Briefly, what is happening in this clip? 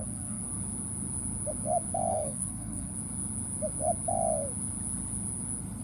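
Spotted dove cooing.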